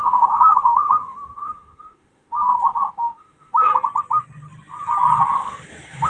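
Zebra dove (perkutut) cooing: quick, rolling coos in about five phrases, the first the longest, with short pauses between them.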